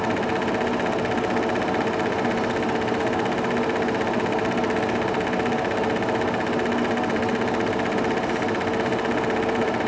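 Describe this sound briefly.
Cine film projector running steadily, its motor and film mechanism making a constant mechanical whirr with a steady hum in it.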